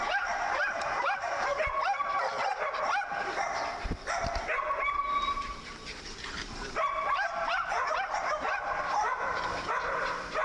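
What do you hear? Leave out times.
Several small dogs barking and yipping almost nonstop in play.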